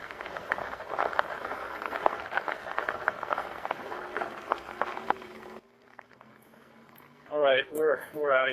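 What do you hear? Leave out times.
Rad Power Bikes RadMini e-bike climbing a dirt trail on low pedal assist: steady tyre and trail noise with a faint low hum from the hub motor.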